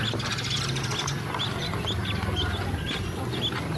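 Ducklings peeping over and over, short high peeps several a second, with a low steady hum underneath.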